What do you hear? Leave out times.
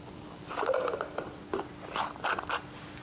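Clear plastic oil-sample bottle handled and screwed onto a hand oil-sampling pump: several short bursts of crackling plastic and small clicks.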